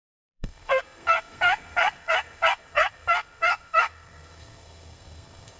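Turkey calling: a quick, even series of about eleven yelping notes, roughly three a second, starting abruptly and lasting a little over three seconds, then stopping.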